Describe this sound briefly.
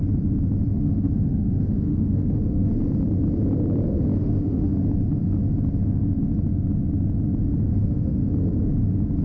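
Diesel train running along the rails with a steady, loud low rumble.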